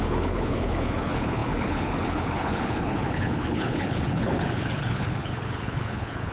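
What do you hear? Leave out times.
Traffic passing close by on a two-lane road: several motorcycles go past one after another, each swelling and fading.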